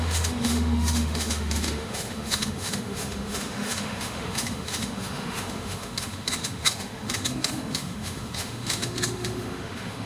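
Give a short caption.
Hand shears snipping twigs off a Fukien tea hedge: a quick, irregular run of sharp clicks and snips.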